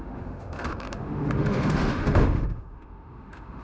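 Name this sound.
sliding door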